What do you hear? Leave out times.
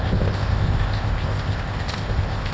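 Shallow creek water running over stones and debris, with wind rumbling on the microphone.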